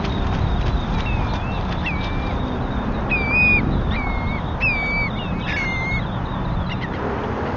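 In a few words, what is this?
gull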